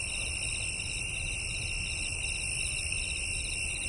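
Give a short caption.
Steady high-pitched buzzing with a quick, even flutter running through it, at an unchanging level over low street background noise.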